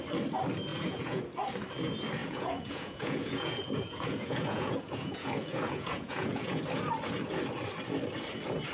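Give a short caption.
Cow being milked by hand: jets of milk squirting in quick succession into a metal pail already part-filled with foamy milk.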